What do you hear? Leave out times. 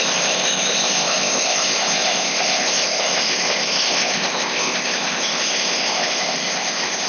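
Borewell drilling rig running while it drills: a loud, steady mechanical din with an even hiss that does not let up.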